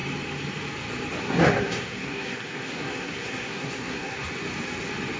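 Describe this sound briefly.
Steady low rumble with a hiss from a lidded enamel pot cooking on a gas stove burner.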